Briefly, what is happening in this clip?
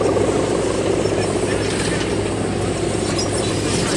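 The rattan bow hummer (guangan) of a Balinese bebean kite droning steadily in the wind, a continuous low buzzing hum with no breaks.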